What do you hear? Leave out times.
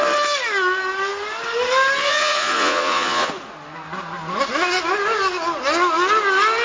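A 2013 Formula One car's V8 engine revving hard while spinning donuts, its rear tyres smoking.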